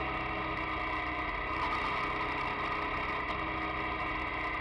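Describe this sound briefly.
Motorcycle engine running under way, heard through a camera mounted on the bike, its pitch rising and falling repeatedly as the rider works the throttle through the bends.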